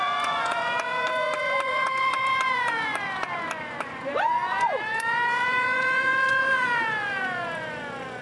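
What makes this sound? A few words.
siren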